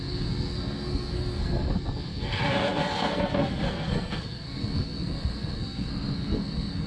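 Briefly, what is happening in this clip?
Takeuchi TB1140 crawler excavator running and working, its engine steady under a constant high whine, with the clanking of steel tracks as it travels and the arm and bucket moving.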